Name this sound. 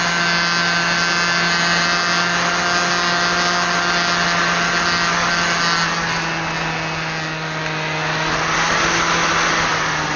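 electric motor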